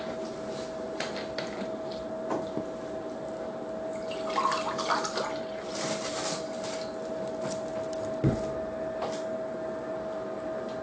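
Cap twisted off a large plastic bottle of tea, then the tea poured into a glass for a couple of seconds, followed by one sharp thump as the bottle is set down on the table, the loudest sound. A few light clicks near the end as the glass is lifted to drink.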